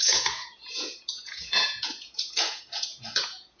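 People slurping instant noodle soup, a quick run of short, wet slurps one after another.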